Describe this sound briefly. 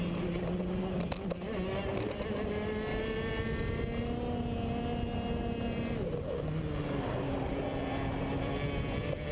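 BMB KF2 125 cc two-stroke kart engine running flat out at racing speed, heard from a camera mounted on the kart. Its pitch rises on each straight and drops as it slows into the corners, several times over.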